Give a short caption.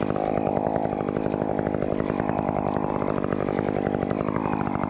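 Chainsaw running continuously at high speed, its pitch sagging briefly now and then and recovering, as when the chain bites into wood.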